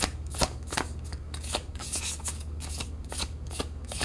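A tarot deck being shuffled by hand: a faint, quick run of card slaps, about three a second.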